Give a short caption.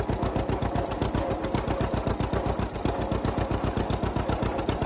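1939 John Deere Model A tractor's two-cylinder engine running steadily, with evenly spaced firing beats.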